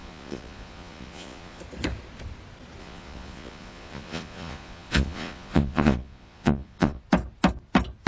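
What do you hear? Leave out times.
Hand-tool work on a wooden handle.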